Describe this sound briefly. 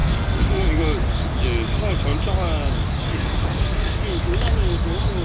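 Steady chirring of crickets in the grass, a continuous high trill over a low background rumble.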